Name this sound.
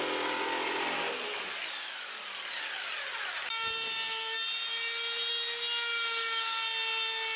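power tools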